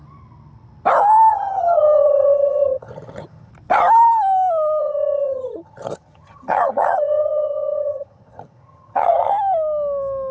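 Miniature poodle howling: a run of about five long howls a couple of seconds apart, each starting sharply high and sliding down in pitch.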